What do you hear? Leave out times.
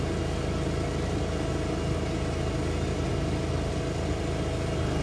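Greens mower's small petrol engine running steadily while mowing, its note shifting slightly a few times.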